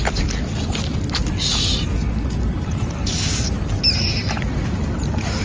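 Puppies suckling at their mother dog's teats: soft scattered suckling clicks and rustles with a brief high squeak about four seconds in.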